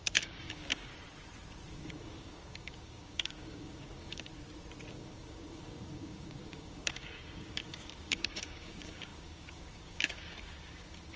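Fallow deer bucks fighting, their antlers clacking together in irregular sharp knocks, some single and some in quick clusters, over a steady low background noise.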